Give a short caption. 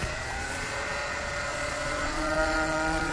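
Engine of a Seagull Edge 540 radio-controlled aerobatic model plane buzzing on its landing approach, slowly rising in pitch and growing louder. Low wind rumble on the microphone underneath.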